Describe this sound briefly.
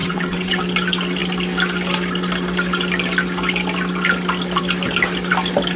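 Aquarium water trickling and dripping in many small, irregular splashes over a steady low hum.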